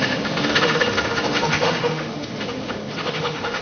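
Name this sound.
soundtrack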